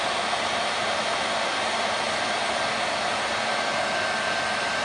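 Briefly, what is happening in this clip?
Handheld hair dryer running steadily, blowing air, with a steady high whine from its motor fan.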